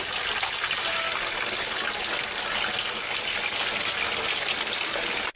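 Water running in a steady trickle, cutting off suddenly near the end.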